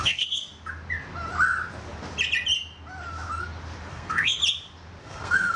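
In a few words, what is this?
white-rumped shama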